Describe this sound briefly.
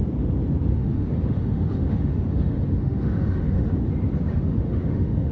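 Steady cabin noise of a jet airliner in flight, heard from a seat beside the wing: an even low rumble of engines and rushing air with a faint steady hum.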